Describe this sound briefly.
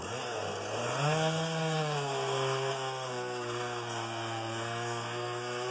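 Husqvarna 120 Mark II two-stroke chainsaw cutting through firewood logs, its engine pitch sagging and recovering under load, with a few drops to low revs and back up. The saw is running on old gasoline left in the tank, which the owner blames for its crazy low performance.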